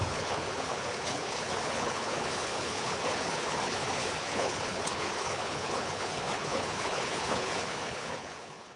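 Steady, even hiss of background room noise, with a click at the very start, fading out just before the end.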